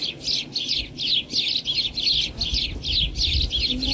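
Small birds chirping busily, with many quick, overlapping chirps a second and no break.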